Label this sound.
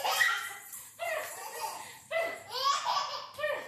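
child laughter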